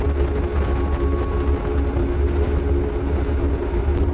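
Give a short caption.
Motorcycle engine running at a steady cruising speed, holding a constant note over a heavy low rumble.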